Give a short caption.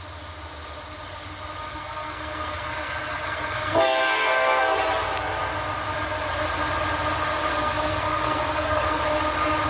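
Diesel locomotive air horn blowing repeatedly as a train approaches and grows louder.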